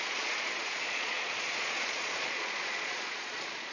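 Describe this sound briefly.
Red-and-white Meitetsu electric train running past the station platform at speed.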